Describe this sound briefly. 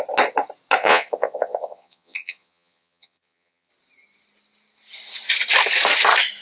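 Desk handling sounds: light clicks and taps as a fountain pen and a card are set down on a wooden desktop.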